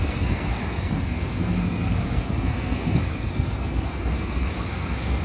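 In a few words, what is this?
diesel locomotive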